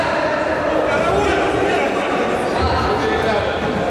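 Indistinct voices of players and onlookers echoing in a large sports hall, with an odd thud among them.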